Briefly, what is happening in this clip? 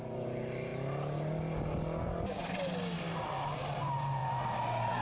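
Small hatchback slalom cars' engines revving hard through a cone course, the pitch climbing and dropping again and again with throttle and gear changes.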